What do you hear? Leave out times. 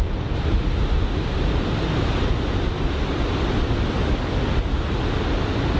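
Choppy onshore surf breaking on the beach in a steady rush, with wind buffeting the microphone.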